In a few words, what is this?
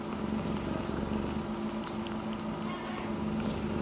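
cat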